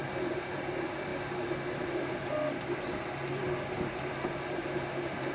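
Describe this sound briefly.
MakerBot Replicator 2 3D printer printing: the stepper motors driving the extruder head over the build plate, with the steady hum of its cooling fan.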